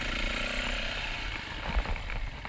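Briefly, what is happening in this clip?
Yamaha dirt bike engine running as the bike is ridden along a rough trail, with knocks and rattles over the ground.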